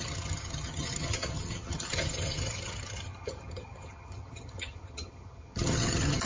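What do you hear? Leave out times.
Young Gould and zebra finches splashing and fluttering in a clip-on plastic cage bath.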